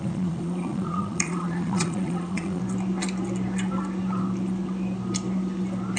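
Close-up chewing of fast food: soft, wet, irregular clicks and smacks, a few a second, over a steady low hum.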